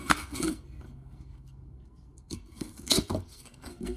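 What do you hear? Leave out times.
Cardboard carrier box being handled and opened, its flaps rustling, rubbing and scraping.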